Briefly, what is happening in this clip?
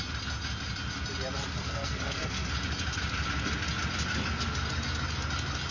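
GE four-axle Dash 8 diesel locomotive running slowly past.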